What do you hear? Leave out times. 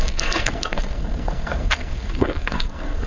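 Close-miked eating and drinking mouth sounds.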